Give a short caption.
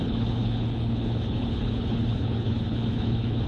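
Single-engine piston light aircraft in cruise, heard from inside the cockpit: a steady engine and propeller drone with an unchanging low hum.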